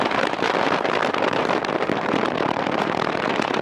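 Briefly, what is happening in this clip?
Loud, steady crackling noise made of many rapid clicks and rustles, heard inside a moving cable car cabin.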